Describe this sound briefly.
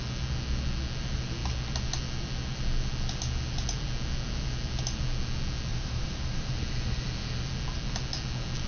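Computer mouse clicking: about ten single clicks at irregular intervals, over a faint steady low hum.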